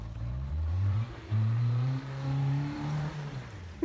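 Mitsubishi Pajero iO's four-cylinder petrol engine revving hard under load on an off-road hill climb. The revs rise, dip briefly about one and a half seconds in, hold high, then fall away near the end.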